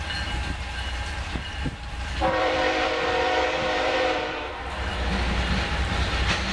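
Diesel freight locomotive air horn sounding once for about two seconds, several notes at once, from an approaching BNSF train. After it the low rumble of the train's engines grows, with rain falling.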